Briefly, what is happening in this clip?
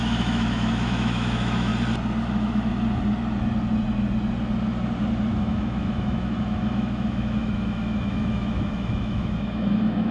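Kubota tractor's diesel engine running steadily as the tractor moves around.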